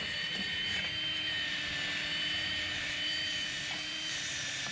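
Cordless grinder with a small disc running at speed against the end of a steel exhaust extractor pipe, dressing the slip joint so the pipes slide in and out. A steady high whine that starts suddenly just after the start.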